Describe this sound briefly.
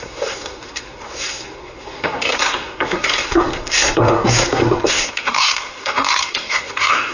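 Hand socket ratchet clicking in quick runs of strokes, with knocks of tools on metal, as fasteners are run in and tightened during reassembly after a rod bearing job.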